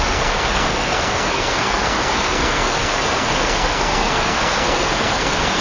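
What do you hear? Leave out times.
Steady rain falling, an even hiss that holds the same level throughout with no single drops or gusts standing out.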